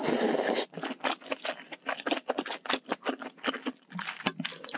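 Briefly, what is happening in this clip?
Close-miked eating sounds: wet chewing and crunching of mouthfuls of spicy malatang hot pot, with sips of broth from a spoon.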